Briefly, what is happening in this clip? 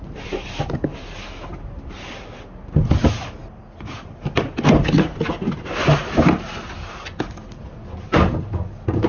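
Toy packaging being handled: plastic bags and wrap crinkling, and parts and a moulded paper-pulp tray rubbing and knocking, with several sharp knocks among irregular rustles.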